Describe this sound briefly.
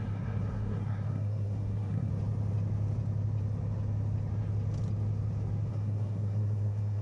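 Car driving at highway speed, heard from inside the cabin: a steady low rumble of engine and road noise.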